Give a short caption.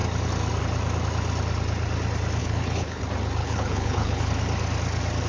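Farm tractor's diesel engine running steadily as the tractor drives along a dirt track, its low note shifting slightly a few times, with wind noise on the microphone.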